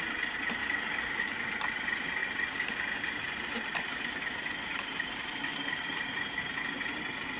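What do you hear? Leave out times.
Model railway train with a DCC sound-fitted locomotive running: a steady engine sound from the decoder's speaker mixed with the whirr of wheels on track, and a few sharp clicks along the way. It eases slightly as the train draws away.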